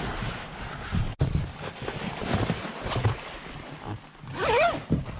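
A towel rubbing over a board's deck and the rustle of a nylon carry bag being handled. Near the end, a brief wavering cry rises and falls.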